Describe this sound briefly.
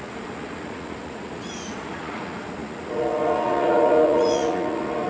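Freight train rolling steadily across a high steel trestle, heard from a distance.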